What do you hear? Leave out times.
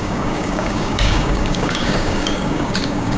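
Whiteboard being wiped clean by hand: a steady rubbing with several sharp clicks and knocks against the board.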